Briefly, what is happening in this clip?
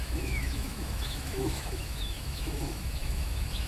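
Wind rumbling on the microphone.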